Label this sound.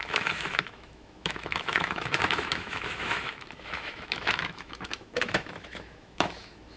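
foil pan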